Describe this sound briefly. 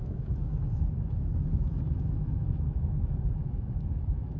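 Road noise inside a moving Subaru's cabin.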